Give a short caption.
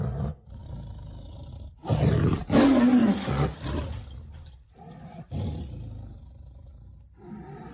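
Tiger roaring.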